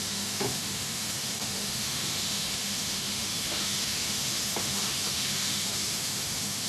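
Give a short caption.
Flour-coated chicken pieces frying in hot oil in a frying pan: a steady sizzle, with a few faint clicks.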